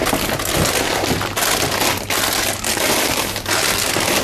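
Plastic snack wrappers crinkling and rustling in rapid bursts as packets are grabbed by the handful and put into a shopping basket.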